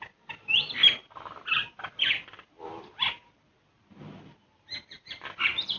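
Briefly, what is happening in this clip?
Common myna calling: a quick run of varied chirps, squawks and gurgling notes.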